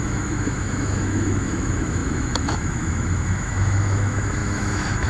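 Muffled low rumble, heard through a microphone buried inside a foam plane's fuselage, with a faint steady high whine and two light clicks, one about two seconds in and one near the end.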